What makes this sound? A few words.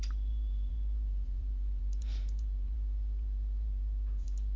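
keyboard and mouse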